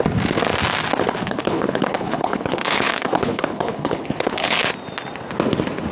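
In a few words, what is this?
firework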